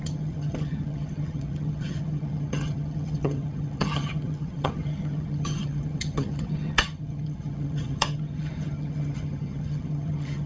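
Metal tongs clicking and scraping against a metal sheet pan as raw chicken thighs are turned over, in scattered short knocks, the sharpest about seven and eight seconds in. A steady low hum runs underneath.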